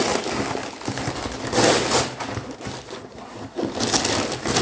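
Packaging being opened by hand, crinkling and scraping in irregular bursts.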